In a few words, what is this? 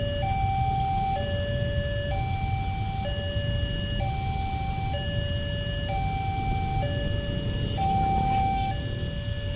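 level crossing alarm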